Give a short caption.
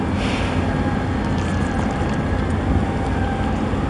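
Steady low engine rumble of a boat, with a faint steady tone over it and a few faint gliding whistles.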